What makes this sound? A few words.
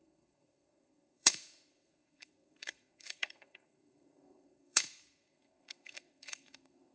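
rifle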